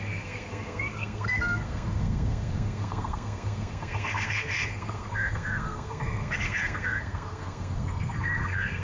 大埤池, Dawu Township - Beside the pool
Beside the pool, Bird cry, traffic sound, Many kinds of bird calls
Zoom H2n MS+XY